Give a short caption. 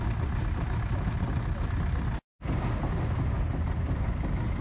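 Vintage tractor engines running steadily.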